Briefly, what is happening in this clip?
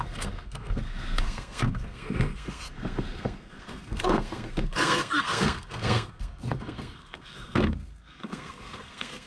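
Irregular knocks, scrapes and rustles as a light solo canoe is handled off a car roof and settled onto a pack frame.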